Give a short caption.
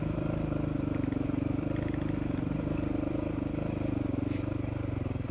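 Dirt bike engine running under way on a trail ride, its note rising and falling as the throttle opens and closes.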